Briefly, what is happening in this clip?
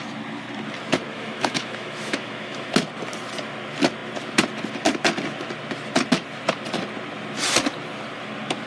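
VHS cassettes and their plastic and cardboard cases being handled: irregular sharp clicks and knocks as tapes are taken out, turned over and set down, over a steady faint background noise.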